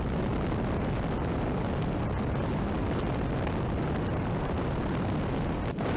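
Biplane engine and propeller in cruise flight, heard through heavy wind buffeting the microphone in the open cockpit. The sound is a loud, steady, distorted rush, heaviest in the low end.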